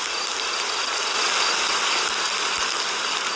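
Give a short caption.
Chevrolet truck engine running, heard from inside the cab, with a steady rapid mechanical ticking.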